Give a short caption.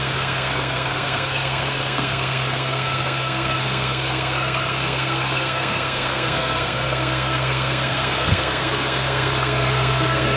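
Steam hissing steadily from a Somerset & Dorset 7F 2-8-0 steam locomotive standing on a turntable, over a low steady hum.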